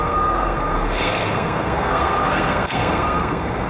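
Fuel injector test bench draining test fluid from its measuring cylinders after a flow test: a steady low hum with a faint thin whine, and a single sharp click about three seconds in.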